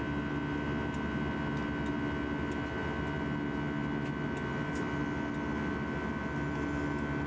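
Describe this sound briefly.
Steady cabin noise inside an Airbus A320 in flight: the constant rush of engines and airflow, with several fixed tones held unchanged.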